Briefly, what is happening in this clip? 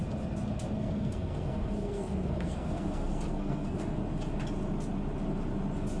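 Mercedes-Benz Citaro G articulated bus with Voith automatic gearbox heard from inside the passenger cabin while driving: a steady engine and drivetrain drone at an even pitch over road rumble and light interior rattles.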